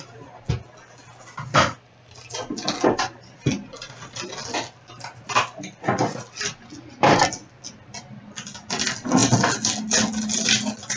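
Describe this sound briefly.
Hands opening a trading-card box and its sealed pack: cardboard and wrapper rustling and tearing, with irregular clicks and taps of the packaging on a glass countertop.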